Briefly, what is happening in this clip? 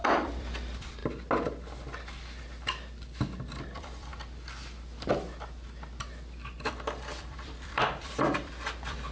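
Irregular clicks, taps and light knocks of a screwdriver and steel wood screws against a wooden cleat and table frame as the screws are worked by hand.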